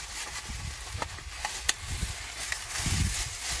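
Thin plastic carrier bags rustling and crinkling as they are pulled open and handled, with a few sharp crackles.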